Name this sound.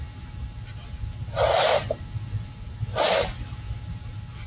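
breathing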